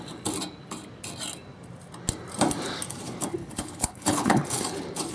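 Scattered light metallic clicks and taps: hand tools and small metal fridge parts being handled.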